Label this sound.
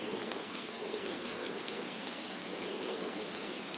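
knitting needles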